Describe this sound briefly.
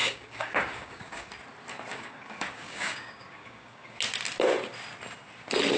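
A border collie puppy moving about on a hardwood floor, with irregular clicks, scrapes and knocks as it paws and noses at things.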